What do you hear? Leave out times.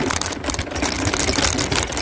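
Powered wheelchair running across a rough lawn, a steady motor whir with wheel rumble.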